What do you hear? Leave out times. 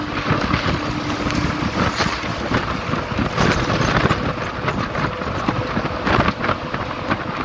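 Wind rushing and buffeting against the microphone from a moving vehicle, over steady road noise, with a faint steady hum and frequent crackles.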